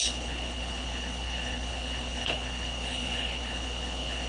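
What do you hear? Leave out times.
Steady low hum with a thin, steady high whine, the background noise of a desk recording.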